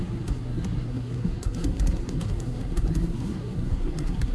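Typing on a computer keyboard: quick keystroke clicks in short, irregular runs, over a faint low steady hum.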